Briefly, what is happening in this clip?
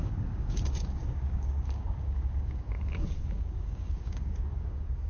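Wind rumbling steadily on the microphone beside a flowing river.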